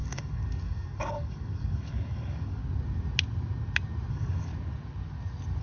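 Small handling clicks, a few in all and two clearer ones close together midway, as a small plastic shock-sensor alarm and its round mounting plate are fitted together by hand. A steady low rumble runs underneath.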